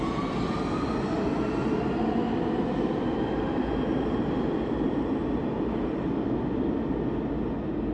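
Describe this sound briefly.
New York City subway train pulling out of an underground station.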